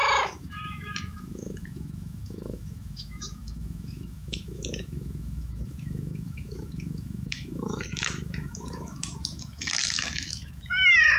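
Domestic cat meowing: a short meow at the start and a louder meow falling in pitch near the end. Between them are scattered small clicks, a brief rustle about nine and a half seconds in, and a low steady rumble.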